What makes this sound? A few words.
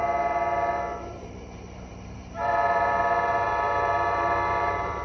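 train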